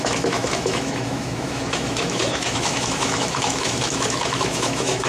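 Lidded jar of overnight-oat mixture being shaken by hand: a run of quiet, irregular clicks and knocks as the contents and jar move, a little stronger near the end.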